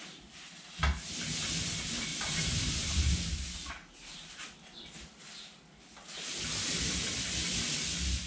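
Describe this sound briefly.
Paint roller on an extension pole rolling thick wall paint up and down a wall.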